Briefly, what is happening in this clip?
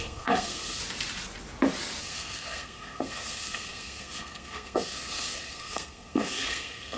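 Plastic squeegee swept again and again over a printed vinyl decal sheet to smooth it down.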